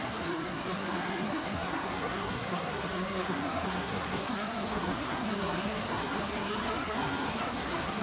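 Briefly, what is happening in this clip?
Tokyo Monorail 1000 series train pulling away from the platform.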